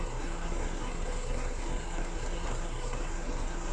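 Combine harvester's engine and machinery running steadily, a constant drone with a strong low hum, heard from inside the cab.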